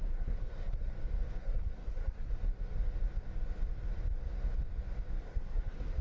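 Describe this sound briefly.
Hitachi air-conditioner outdoor unit running: a steady mechanical hum made of several constant tones over a heavy low rumble.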